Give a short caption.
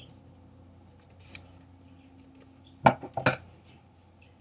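Scissors cutting folded paper, with paper rustling as it is folded and handled.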